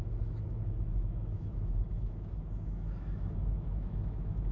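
Steady low drone of a 2007 Toyota Highlander's V6 engine and road noise, heard inside the cabin while climbing a slight hill, with the automatic transmission slipping on the climb.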